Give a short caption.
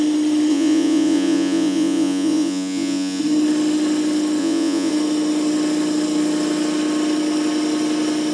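Record Power wood lathe running while a turning tool hollows the inside of a spinning mulberry blank: a steady hum under the hiss of the cut.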